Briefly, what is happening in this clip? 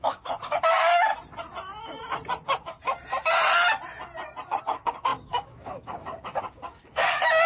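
Chickens.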